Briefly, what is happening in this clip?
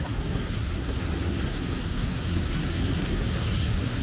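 Heavy rain falling on an umbrella, a steady hiss, over a low rumble of passing traffic.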